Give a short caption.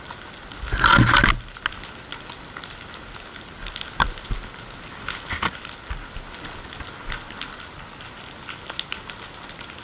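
Steady underwater crackle of fine clicks, picked up through the housing of a camera lying on the seabed.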